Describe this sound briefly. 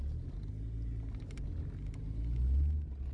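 Car engine and road rumble heard from inside the cabin.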